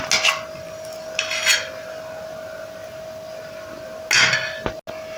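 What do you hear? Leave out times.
A metal spoon clinking and scraping against a stainless steel bowl while cheese filling is scooped out.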